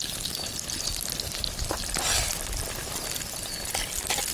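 Wild garlic sizzling in melted butter in a pot over a campfire: a steady frying hiss with scattered pops and crackles.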